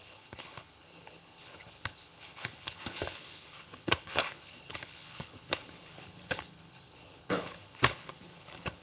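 Hands kneading pastry dough in a plastic bowl: irregular knocks and thumps of hands and dough against the bowl, with a few louder knocks around the middle and a couple more near the end.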